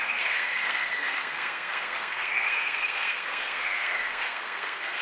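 Audience applauding steadily, with a few high drawn-out tones over the clapping: one near the start and one about halfway through.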